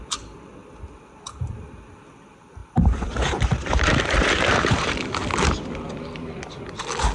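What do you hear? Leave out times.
Handling noises: a few dull knocks.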